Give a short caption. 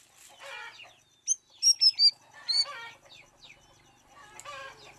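Cucak rawis songbird calling in bursts: scattered quick high chirps and sweeping notes.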